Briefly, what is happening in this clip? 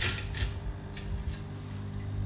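Espresso machine's vibration pump humming steadily as it pulls a double shot, very quiet for a vibration-pump machine.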